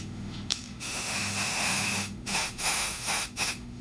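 Aerosol can of white temporary hair-colour spray hissing, with a click just before the first spray: one long spray of about a second, then three short bursts in quick succession.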